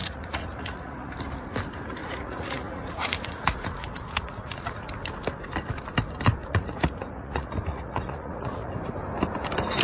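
Flat pry bar being worked under asphalt roof shingles to lift them around a pipe jack, giving irregular clicks and knocks that come thicker and louder in the second half.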